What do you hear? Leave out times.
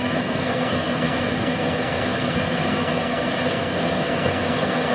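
John Deere S790 and S690 combines harvesting wheat: a steady drone of diesel engines and threshing machinery that grows gradually louder as the lead combine comes closer.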